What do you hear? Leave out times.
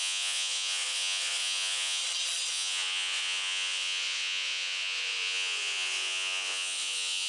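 Angle grinder with a thin cut-off wheel cutting through a steel bolt held in a vise, a loud steady grinding whine.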